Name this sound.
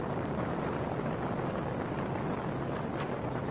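roller coaster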